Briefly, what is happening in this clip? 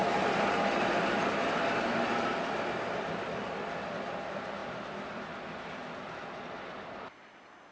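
Slow diesel-hauled work train passing close by: Metro-North GP35R and BL20GH locomotives towing a dead M7A electric railcar pair.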